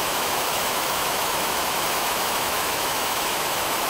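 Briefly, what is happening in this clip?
Large whitewater river rapids rushing: a loud, steady roar of churning water that does not change.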